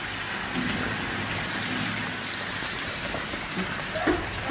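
Ribeye steak sizzling steadily as it sears in a hot frying pan, an even spitting hiss.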